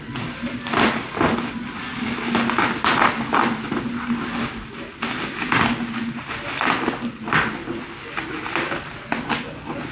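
Bubble wrap being pulled and crinkled by hand, in irregular crackling bursts.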